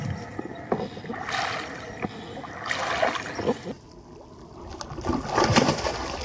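Small splashes and gurgles of a topwater frog lure being twitched across a weedy pond surface. About halfway through the sound changes to a denser run of pattering and splashing, like rain falling on the pond water.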